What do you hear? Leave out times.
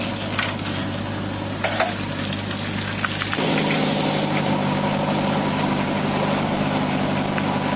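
Diesel engines of a JCB 3DX backhoe loader and a Mahindra tractor running steadily.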